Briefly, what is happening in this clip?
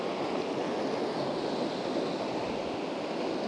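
Fast river current rushing steadily over stones, with a couple of faint clicks.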